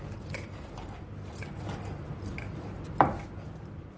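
Wooden rolling pin rolled back and forth over taro leaves on a granite counter, giving a string of light clicks and knocks, with a sharper knock about three seconds in; glass bangles on the wrists clink along with the strokes.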